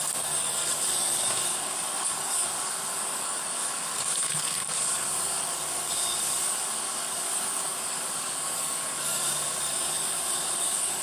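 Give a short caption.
Bobcat T190 tracked skid steer's diesel engine running steadily under load as it pushes against a tree, with a few short knocks along the way.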